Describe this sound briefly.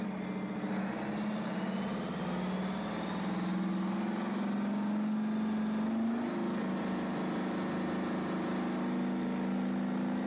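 Detroit Diesel 20V-149 two-stroke V20 diesel engine running hard.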